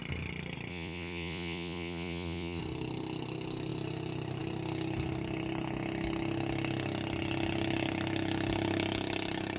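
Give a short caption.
Motorboat engine running steadily at speed, its pitch drifting slightly.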